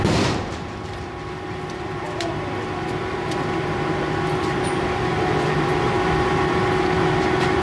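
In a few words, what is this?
door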